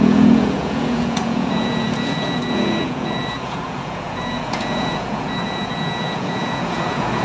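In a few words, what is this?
reversing alarm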